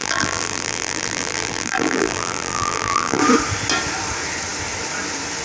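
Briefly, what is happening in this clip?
Minced meat frying and sizzling in oil in a pot, stirred with a metal spoon that scrapes and knocks against the pot a few times. The masala is at the bhuna stage, fried until the oil separates.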